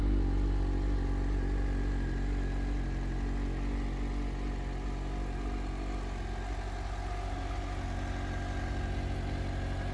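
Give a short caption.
2021 Suzuki GSX-S750's inline-four engine idling steadily through its stock exhaust. The pitch stays constant throughout.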